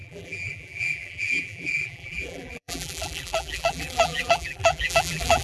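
A cricket chirping, a steady high chirp about twice a second. After an abrupt cut, a run of quick high chirps that dip and rise in pitch, about three a second.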